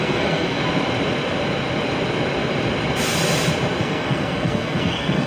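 NJ Transit passenger coaches running past close by at speed: a steady rush of wheels on rail. Two short hisses come through, one about two and a half seconds in and one at the end.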